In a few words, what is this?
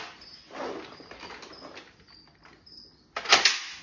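toy robot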